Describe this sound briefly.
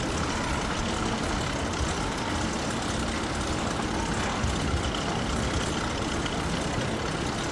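Steady street noise of a bicycle ride through a city.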